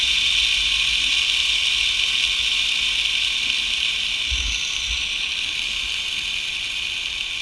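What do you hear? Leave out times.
Zipline trolley pulleys running along the steel cable, a steady high-pitched whir that slowly fades as the ride slows, with occasional wind thumps on the microphone.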